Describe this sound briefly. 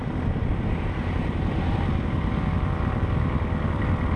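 Suzuki Bandit motorcycle's inline-four engine running as the bike is ridden, its pitch rising and falling several times as it speeds up and slows, over a steady low rush of road and wind noise.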